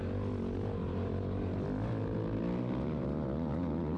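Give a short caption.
Cannondale ATV's four-stroke single-cylinder engine being ridden hard under throttle, its pitch rising and falling again and again as the rider opens and closes the throttle.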